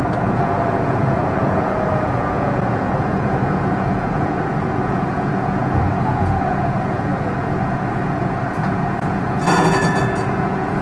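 Tram running along its rails, heard from inside the driver's cab, with a steady rumble and a faint motor whine that falls in pitch around the middle. About nine and a half seconds in, a brief ringing sound rises over the running noise.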